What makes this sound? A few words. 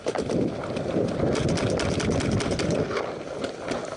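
paintball marker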